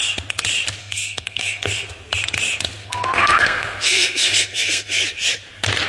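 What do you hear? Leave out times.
Body percussion by a small group.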